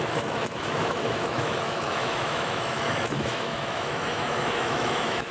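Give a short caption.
A vacuum cleaner runs steadily with a brush attachment, sucking a pile of small hard debris off carpet. Scattered clicks and rattles come from bits being drawn into the nozzle over the motor and airflow noise.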